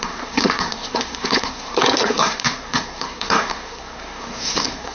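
Leather camera case being handled: a run of short clicks and rustles as the top flap is closed and its snap fastener pressed, growing quieter after about three and a half seconds, with one more sharp click near the end.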